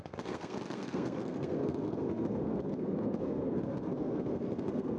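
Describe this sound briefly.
Fireworks display.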